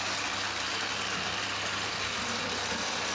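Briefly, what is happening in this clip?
O gauge model train layout in operation: a Lionel train running on three-rail tubular track, a steady rolling mechanical noise over a constant low hum.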